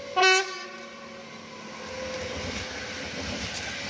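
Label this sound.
train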